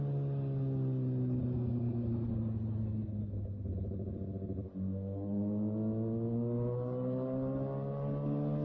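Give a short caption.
2019 Kawasaki Ninja ZX-6R inline-four with an aftermarket Austin Racing exhaust, heard from on the bike while riding.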